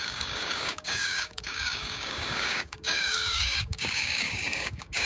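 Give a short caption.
Small electric gear motor and gearbox of a homemade remote-control model tractor whining and grinding as it strains to pull a loaded trolley through loose sand. It stops and starts again many times as it is driven back and forth to cut a track, its wheels digging in.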